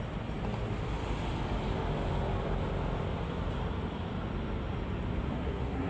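Steady road traffic noise: a continuous rush of passing vehicles.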